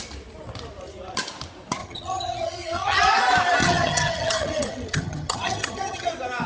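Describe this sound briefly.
Badminton rally in a large gym: sharp, separate clicks of racket strings hitting the shuttlecock, along with footfalls on the wooden floor.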